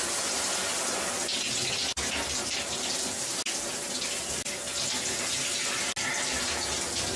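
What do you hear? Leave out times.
Water running steadily, a continuous hiss of flowing water, with an occasional light knock.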